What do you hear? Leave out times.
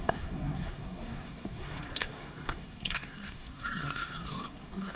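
Close-miked mouth sounds and a spoolie brush handled right at the microphone.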